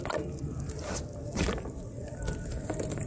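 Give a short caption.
Hands squelching and squeezing thick, watery mud slurry in a bucket: irregular wet splats and slaps.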